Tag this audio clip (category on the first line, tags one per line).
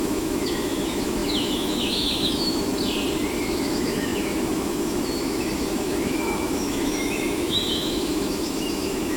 Soundscapes > Nature
nature
weather-data